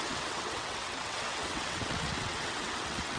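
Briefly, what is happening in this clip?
Small waves breaking and washing in at the shoreline: a steady rush of surf.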